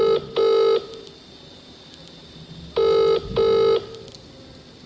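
Phone call ringing tone: a double ring near the start and another about three seconds in, with a gap of about two seconds between.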